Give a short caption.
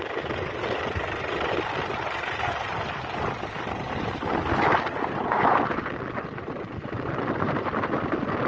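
Tractor engine running steadily while it powers a tractor-mounted hydraulic crane lifting a concrete pole.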